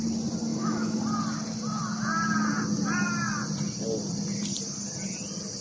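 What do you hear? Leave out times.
A steady, high-pitched insect chorus.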